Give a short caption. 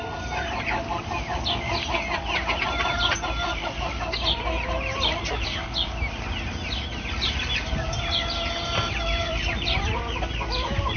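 Chickens clucking busily, with a rooster crowing now and then.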